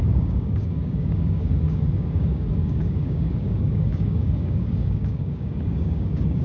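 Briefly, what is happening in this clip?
Steady low rumble inside the cabin of an Airbus A350-1000 airliner descending towards landing. It is airflow and engine noise from its Rolls-Royce Trent XWB engines, with a faint steady hum on top.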